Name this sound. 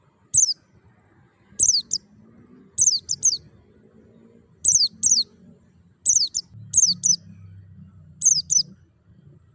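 white-eye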